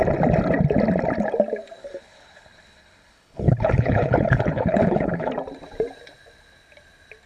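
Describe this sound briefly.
A diver's exhaled breath bubbling out of the breathing regulator underwater, close to the microphone.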